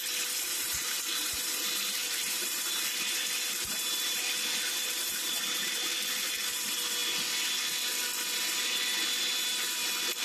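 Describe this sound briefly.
Electric mixer grinder with a steel jar, grinding dry-roasted pepper, cumin, toor dal and fenugreek into powder. A few knocks as the jar and lid are handled.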